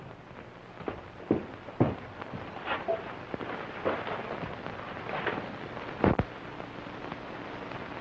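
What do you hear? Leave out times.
Steady hiss of a worn 1931 optical film soundtrack, crackling, with scattered clicks and pops.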